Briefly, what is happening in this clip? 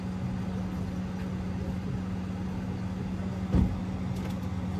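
Car engine idling steadily, a low even hum.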